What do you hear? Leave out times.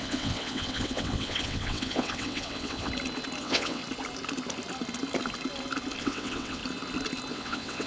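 Steady, fairly quiet outdoor hiss.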